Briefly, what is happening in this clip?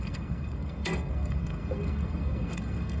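Street background noise: a steady low rumble of traffic.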